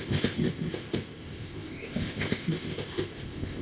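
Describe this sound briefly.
Loaded covered hopper cars of a grain train rolling slowly past.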